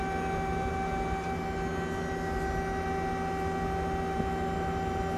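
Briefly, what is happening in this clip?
Steady hum of a powered-up Mazak Quick Turn Nexus 250-II CNC lathe, several fixed tones held over a low rumble.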